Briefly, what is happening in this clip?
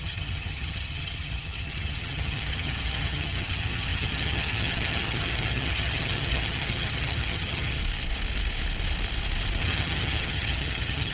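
Motorcycle cruising at roughly 70–80 km/h, its engine running under a steady rush of wind over the microphone.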